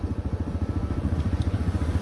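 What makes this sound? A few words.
motorcycle engine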